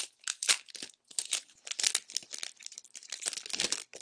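Trading cards and their crinkly packaging being handled by hand: a string of irregular crinkles and rustles that die away near the end.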